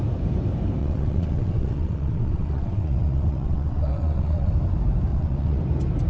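Steady low rumble of a car on the move: road and engine noise heard from inside the vehicle.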